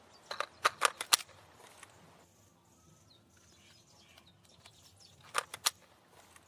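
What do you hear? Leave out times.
Light clicks and knocks from a handmade paper AK-74 model's removable magazine being handled.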